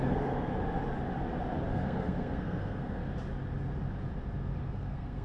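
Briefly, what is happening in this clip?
Running noise inside a RapidKL LRT train car as it slows into a station.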